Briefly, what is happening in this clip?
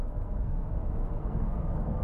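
Mercedes-Benz Atego truck's diesel engine running steadily as the truck drives along, heard inside the cab as a low, even drone over road and tyre noise.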